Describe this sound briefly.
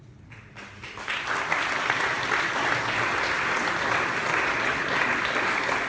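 Audience applauding.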